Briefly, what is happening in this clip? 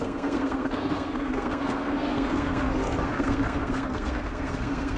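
E-mountain bike tyres rolling down a loose gravel and rocky trail, the bike rattling over stones in many small clicks, with a steady low hum underneath.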